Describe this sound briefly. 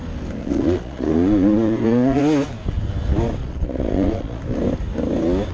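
2023 GasGas 85 cc two-stroke motocross bike engine revving up and down continually as it is ridden along a dirt trail, heard from the rider's helmet camera.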